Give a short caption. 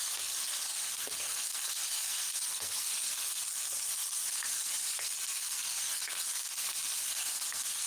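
Raw minced meat sizzling in hot oil with onions in a non-stick karahi.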